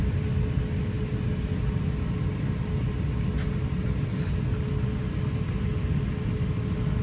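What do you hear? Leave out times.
Steady low rumble of an Airbus A350 cabin's air conditioning while the airliner is parked at the gate, with a constant hum over it and a few faint clicks.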